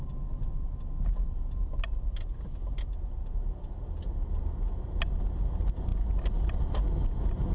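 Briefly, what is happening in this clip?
Road and engine noise of a car being driven, heard from inside the cabin: a steady low rumble.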